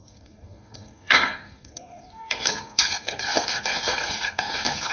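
Metal spoon knocking, then clinking and scraping against the pan as it stirs oats and milk. Two knocks come about a second in, then steady stirring starts about halfway through.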